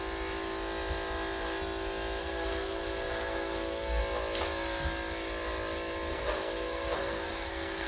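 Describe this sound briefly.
Electric dog-grooming clippers fitted with a #5 blade running with a steady hum as they shave a Shih Tzu's coat.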